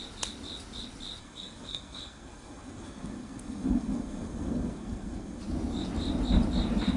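Thunder rolling, a low rumble that builds from about halfway and swells toward the end as a rain-like hiss rises with it. A high, even chirping about three times a second runs in the first third and returns near the end. Two sharp crackles from a wood fire come near the start.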